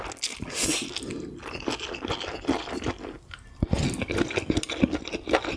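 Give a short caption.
Close-miked eating of saucy spicy noodles: several long, loud slurps as strands are drawn in from chopsticks, with wet chewing and rapid mouth clicks between them.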